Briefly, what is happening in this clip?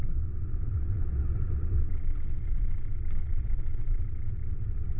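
Cessna 172 engine and propeller at low landing power, heard inside the cabin.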